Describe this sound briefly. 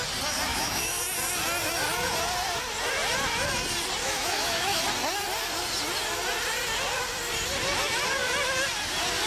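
Several radio-controlled 4x4 off-road buggies racing on a dirt track.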